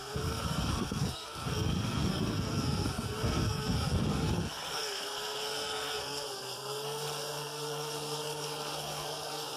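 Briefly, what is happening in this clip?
Angle grinder with a wire cup brush running and scrubbing rust off a steel sledgehammer head, a steady motor whine under a scratchy wire hiss.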